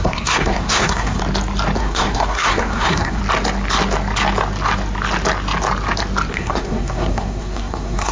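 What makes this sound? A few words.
dog chewing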